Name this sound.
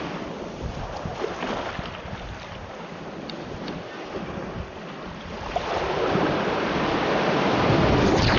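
waves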